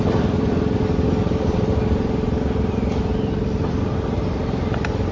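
A motor vehicle's engine running steadily, a low rumble with a steady hum, and a single short click about four and a half seconds in.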